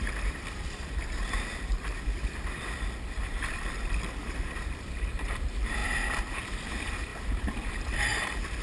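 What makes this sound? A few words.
paddle splashing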